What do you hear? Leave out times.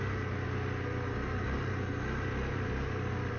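Small all-terrain vehicle engine running hard as it is ridden in snow, revving up and falling back again and again.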